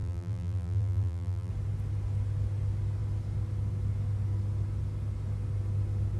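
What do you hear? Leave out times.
Steady low rumble with a thin, even hum over it, like distant traffic or machinery.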